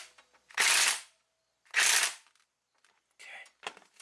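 Impact wrench zapping down the bolt of a new exhaust VVT phaser on a camshaft in three short rattling bursts about a second apart, followed by a few light clicks near the end.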